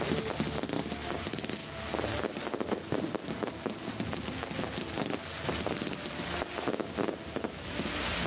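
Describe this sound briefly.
Aerial fireworks display: a dense, continuous barrage of bangs and pops from shells and comets bursting.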